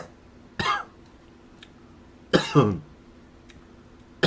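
A man coughing four times in short bursts, the third cough longer and voiced.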